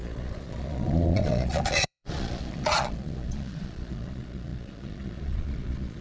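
Wind rumbling on the microphone, with one short, sharp scrape about two and a half seconds in, just after a brief cut to silence.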